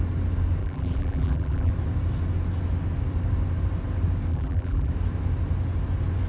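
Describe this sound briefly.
Steady low road rumble of a car driving, heard from inside the cabin: tyre and engine noise on a wet road, even throughout.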